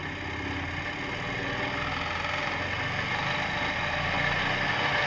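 Electric motor spinning a vinyl record at high speed: a steady mechanical whir that grows slowly louder as the power is brought up.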